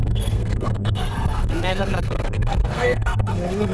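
Motorcycle engine running at low speed with a steady low hum, under people's voices and crowd chatter.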